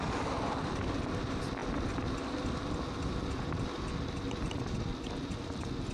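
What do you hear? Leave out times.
Wind noise on the microphone of a camera riding on a bicycle, over a steady road rumble, with a few sharp clicks.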